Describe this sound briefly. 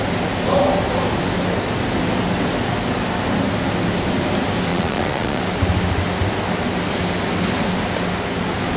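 Steady hiss of room background noise with a low electrical hum, broken a few times by brief, faint voices.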